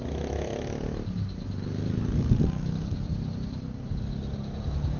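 Car driving slowly, a steady low engine and road rumble, with a single thump about halfway through.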